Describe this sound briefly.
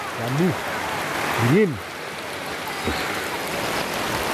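Heavy rain falling steadily, a loud continuous hiss. Its level steps up and down abruptly several times.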